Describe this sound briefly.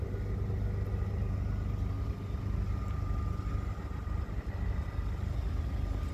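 Ford F-150 PowerBoost's 3.5-litre twin-turbo V6 hybrid engine idling steadily, a low even rumble.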